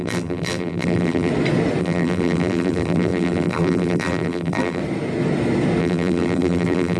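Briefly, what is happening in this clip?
Hand hammer striking a hot laminated 1084/15N20 steel blade on an anvil during forging.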